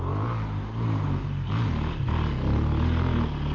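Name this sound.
dirt bike engine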